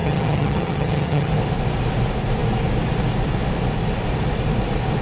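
Steady low rumble and hiss of room background noise, with no distinct events.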